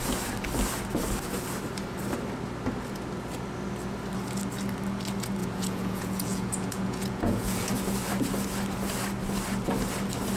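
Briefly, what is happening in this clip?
Gloved hands rounding pizza dough balls on a stainless steel worktable: irregular soft squishes, slaps and taps of dough and nitrile gloves, a couple of them sharper. A steady low hum runs underneath.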